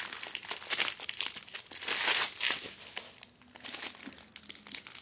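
Clear plastic wrapping crinkling in quick, irregular rustles as hands pull it off a small painted cast-iron cauldron, with a brief lull about three and a half seconds in.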